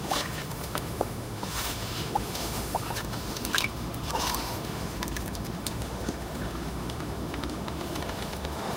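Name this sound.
water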